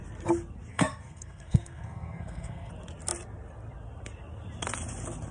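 About five light, sharp knocks and clacks of a claw hammer and loose walnut blocks as chainsaw-cut chunks are broken out of a log and lifted out by hand; the loudest knock comes about one and a half seconds in.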